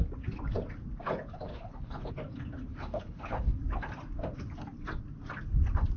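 Wind gusting on the microphone, strongest near the end, over irregular light ticks and splashes of water around the boat.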